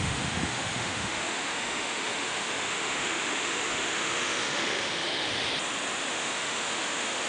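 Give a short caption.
A fast, shallow mountain river rushing over a stony bed in a steady hiss of white water.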